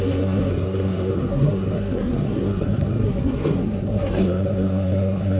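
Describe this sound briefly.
Komatsu PC200 excavator's diesel engine running steadily under working load, heard from inside the cab as the boom and bucket dig and swing.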